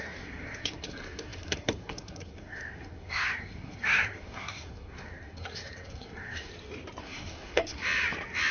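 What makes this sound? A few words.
crow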